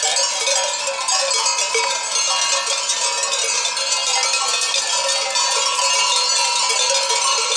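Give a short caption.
Many bells on a grazing flock of sheep ringing without pause, a dense clinking of overlapping tones.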